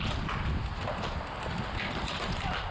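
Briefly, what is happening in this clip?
Mechanical paintball markers firing in scattered, irregular sharp pops, with wind rumbling on the microphone.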